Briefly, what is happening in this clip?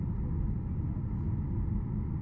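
Steady cabin rumble of a Boeing 737-800 taxiing, with a faint engine whine.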